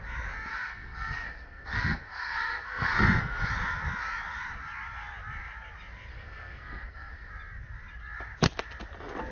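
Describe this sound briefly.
A crowd of birds calling continuously, with crows cawing among them.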